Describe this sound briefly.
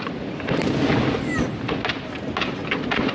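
Fireworks going off: a rapid, irregular string of bangs and cracks from bursting aerial shells and small crackling bursts.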